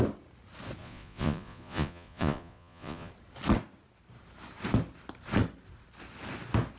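Bubble wrap popping under a man's feet as he treads on it inside a large cardboard box: about a dozen sharp, irregular pops, some coming in quick pairs.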